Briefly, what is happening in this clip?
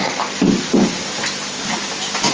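Kittens tussling on a soft cat bed: a series of soft thumps and scrabbles.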